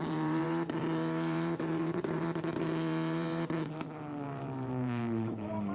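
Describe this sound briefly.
Car engines revved hard while parked.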